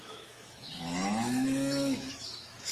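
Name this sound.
cow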